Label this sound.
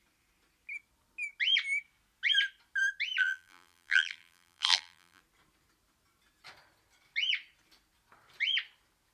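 parrot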